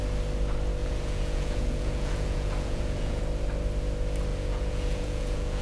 Morning walking meditation (Kinh Hanh) for a group of practitioners at New Barn Field Centre in Dorset. This upload captures the movement from sitting meditation to walking meditation and back. The sounds of the bells, practitioners and rustling of clothing are underpinned by the buzz of four electric heaters overhead, the ticking of a clock behind and sounds of planes and birds outside. (Sennheiser 8020s either side of a Jecklin Disk on a SD MixPre6)
1 October 2017, 07:25